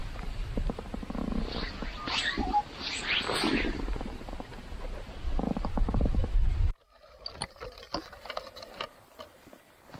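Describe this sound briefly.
Low rumbling wind and handling noise on a body-worn camera microphone, with a few brief higher rustles.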